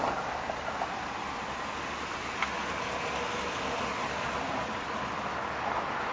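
Steady noise of motor vehicles, with a faint click about two and a half seconds in.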